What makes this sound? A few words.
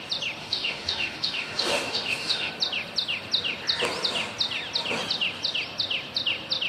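bird call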